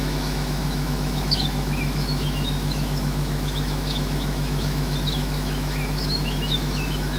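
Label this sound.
bird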